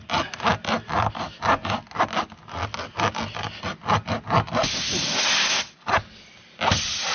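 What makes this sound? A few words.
tire reamer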